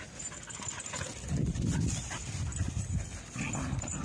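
A Siberian husky and a second dog play-fighting, panting and scuffling, with the loudest rough bursts about halfway through.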